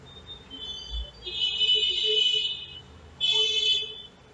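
Vehicle horn honking twice: a long honk of about a second and a half, then a shorter one.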